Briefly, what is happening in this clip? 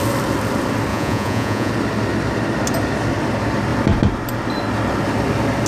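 Thin pancake batter hissing and sizzling steadily in a hot stainless-steel frying pan. The pan knocks lightly on the cooktop.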